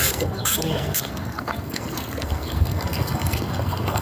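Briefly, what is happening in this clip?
Outdoor ambience of a flowing creek with wind buffeting the microphone as a steady low rumble.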